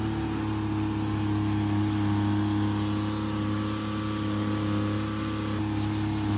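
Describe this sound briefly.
Timberjack 230 skidder's Detroit Diesel two-stroke engine running steadily as the machine drives through snow.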